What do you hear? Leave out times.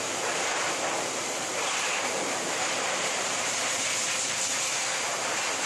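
Canister-type pet blow dryer forcing a steady rush of air through its hose onto a puppy's coat, rising and falling a little as the nozzle is moved, with a faint high tone over the airflow.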